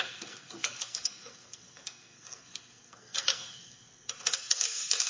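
Hand socket ratchet clicking in short runs as a nut on a stainless exhaust clamp is tightened, with the loudest, densest run of clicks near the end.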